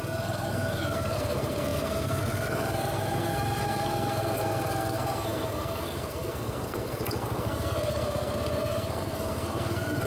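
Motorcycle engine running steadily at low speed while the bike is ridden, heard from the rider's seat, with a continuous low drone.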